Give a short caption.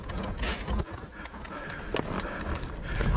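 Nukeproof Mega 290 mountain bike ridden down a forest trail.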